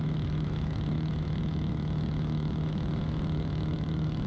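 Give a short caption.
Senior Telemaster RC model airplane's engine and propeller running steadily in flight.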